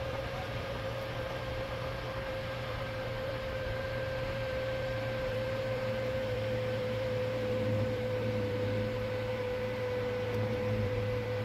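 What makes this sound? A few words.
vehicle engine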